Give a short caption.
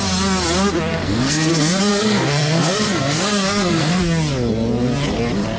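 Motocross dirt bike engine, heard from on board, revving up and down with the throttle and gear changes.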